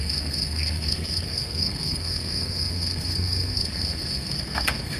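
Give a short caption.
Steady high-pitched insect chorus, a fast pulsing trill that never lets up, with a few sharp clicks or knocks.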